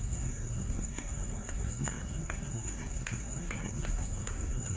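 Crickets trilling at night, a steady high continuous chirr over a low rumble, with a few scattered short ticks.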